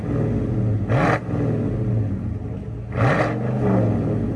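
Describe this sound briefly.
2020 GMC Sierra 1500's 5.3-litre V8 through a Tunnel Ram true dual performance exhaust with quad tips.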